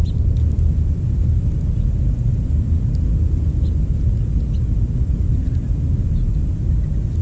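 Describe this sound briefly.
Steady low outdoor rumble.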